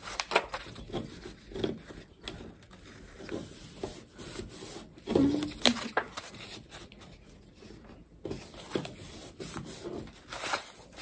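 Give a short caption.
A sheet of paper being folded back and forth into an accordion fan and creased flat by hand: irregular rustling and rubbing of the paper with each fold and press.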